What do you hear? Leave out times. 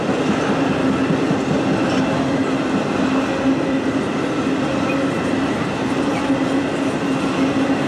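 Double-stack intermodal well cars of a freight train rolling past: a loud, steady rumble of steel wheels on the rails, with a few faint steady ringing tones above it.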